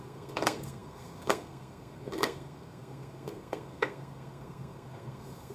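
A spiky rubber squishy ball being squeezed and handled: about six short squishy crackles and taps in the first four seconds, over a low steady hum.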